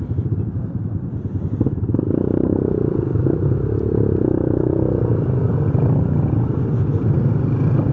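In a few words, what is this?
motorcycle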